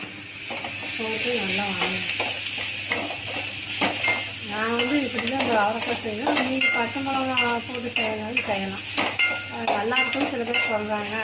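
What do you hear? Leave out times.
Steel ladle stirring and scraping a bean stir-fry in an aluminium kadai, with steady sizzling and frequent clinks of the ladle against the pan.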